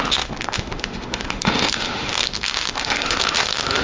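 Packaging crinkling and rustling in quick, irregular bursts as a collector's enamel pin is handled and unwrapped by hand.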